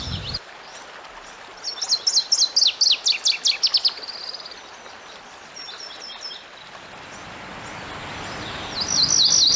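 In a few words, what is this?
warbler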